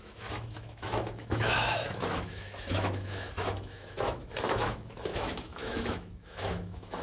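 Footsteps on the rocky floor of a mine tunnel, about two steps a second, sounding close and boxed-in.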